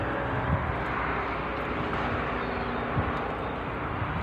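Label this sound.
engine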